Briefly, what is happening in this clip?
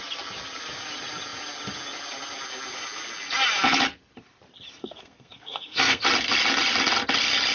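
Cordless drill driving screws into 2x4 lumber in two runs.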